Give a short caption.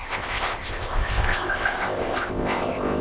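Morane-Saulnier MS.760 Paris flying a display, its twin Turbomeca Marboré turbojets running with a steady rumble.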